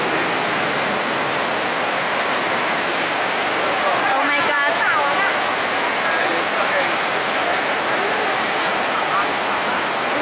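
A steady rush of water: floodwater flowing fast across a street, with wavelets breaking over the road surface.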